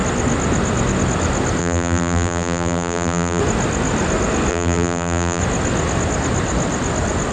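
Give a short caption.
A steady, high-pitched insect trill, pulsing rapidly without a break, over a constant hum of street traffic.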